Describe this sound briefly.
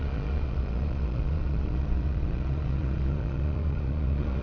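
Suzuki V-Strom 650 XT's 645 cc V-twin engine running on the move, its pitch rising and falling several times with throttle and gear changes. A steady rush of wind noise runs underneath.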